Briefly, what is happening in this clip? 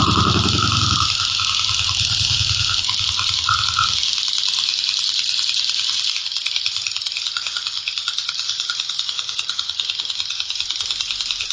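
The small motor-driven crank mechanism of a 3D-printed mini volumetric display, running and shuttling its LED matrix rapidly up and down with a fast, even mechanical rattle.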